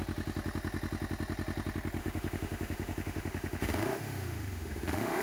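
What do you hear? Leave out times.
Kawasaki Ninja 250's parallel-twin engine idling steadily through a Proliner TR1 carbon slip-on exhaust.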